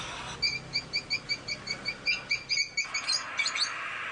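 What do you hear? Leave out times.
Several birds chirping and calling.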